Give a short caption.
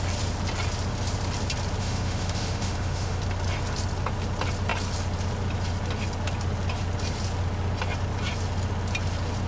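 Chorizo frying in a skillet.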